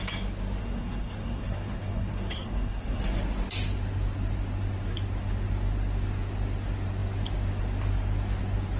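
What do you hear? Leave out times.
Steady low electrical hum, with scattered knocks and clicks of a rusty iron hammer head and a steel bar being set into a plastic tub of water for electrolysis.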